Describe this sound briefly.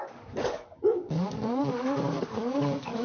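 A dog vocalising.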